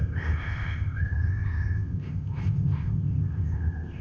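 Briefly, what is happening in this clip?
Bird calls over a steady low rumble.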